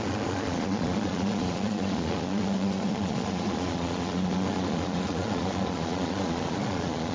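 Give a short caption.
Steady mechanical hum with a constant hiss, like a running machine or engine.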